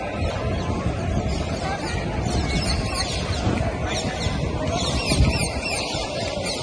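Many small birds chirping, in quick high falling notes, over a steady low rumble of wind on the microphone, with a single dull thump about five seconds in.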